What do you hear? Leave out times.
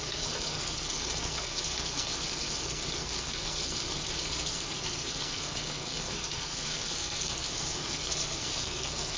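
Sabudana (sago) vadas deep-frying in hot oil in a frying pan, sizzling steadily with fine crackles.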